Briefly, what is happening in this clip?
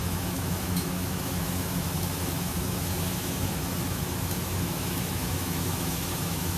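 Fish frying on a flat street-food griddle: a steady hiss with a low, even hum beneath it, and a few faint clicks of a spatula.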